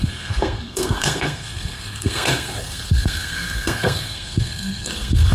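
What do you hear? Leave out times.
Flat spatula stirring and scraping boiled mixed dal through frying masala in a metal kadai, with irregular clinks and knocks of the spatula on the pan over a steady sizzle. The dal is being fried with the spices.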